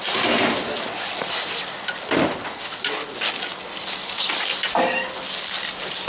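Electric wheelchair being lifted down from a truck bed and pushed over asphalt: a few sharp knocks and clatters, the loudest just after the start, about two and a half seconds in and near the end, over a crackly rustle.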